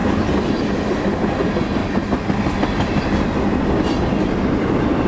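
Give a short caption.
Mixed freight train's boxcars, covered hoppers and tank cars rolling past.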